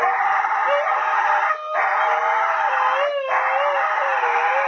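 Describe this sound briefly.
Huskies howling.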